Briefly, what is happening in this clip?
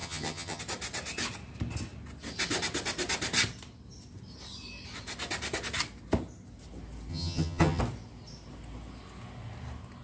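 Rubbing, in several runs of fast, evenly spaced strokes.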